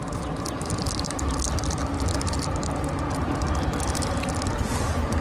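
Outdoor street ambience: a steady low rumble with scattered light crackling ticks, and an approaching car's engine and tyre noise growing near the end.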